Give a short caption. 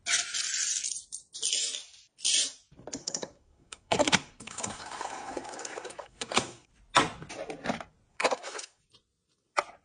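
Close-up handling sounds: many light clicks, taps and clacks as items are set into a clear plastic tiered rack and onto a coffee appliance.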